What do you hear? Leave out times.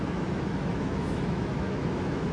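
Steady background din of a busy indoor shopping mall: a constant low rumble of hubbub, with no clear voices or events standing out.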